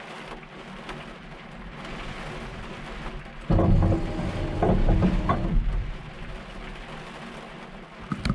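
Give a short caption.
Rain pattering steadily on the glass and roof of an excavator cab.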